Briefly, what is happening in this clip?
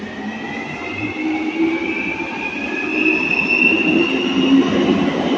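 London Underground 1996 Stock Jubilee line train pulling away and accelerating.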